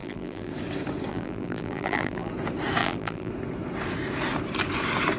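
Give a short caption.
Cardboard box and clear plastic tray being handled: the inner tray scraping and rustling as it slides out of the box.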